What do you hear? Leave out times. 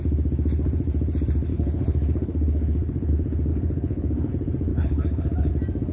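Off-road side-by-side engine running steadily at an even pitch, with no revving.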